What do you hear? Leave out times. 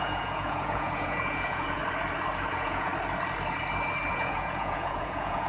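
New Holland Fiat 480 tractor's diesel engine running steadily, driving a wheat thresher through its PTO shaft, with the thresher's drum, pulleys and belts whirring.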